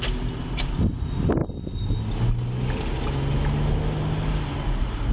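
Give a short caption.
A Ford police cruiser's engine and road noise heard from inside the cabin while it drives, a steady low hum.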